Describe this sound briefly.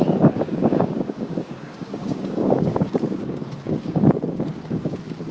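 Pool water splashing and sloshing as a small child in armbands paddles, with wind buffeting the microphone. A voice calls out briefly a couple of times.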